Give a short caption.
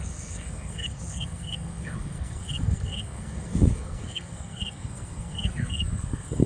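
Open-field ambience: a steady high insect drone, with birds giving short chirps again and again and a few falling whistles, over a low rumble.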